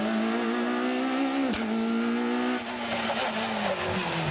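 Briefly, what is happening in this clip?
Peugeot 106 rally car's engine running hard at high revs on a tarmac rally stage.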